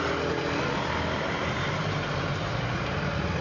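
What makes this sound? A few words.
traffic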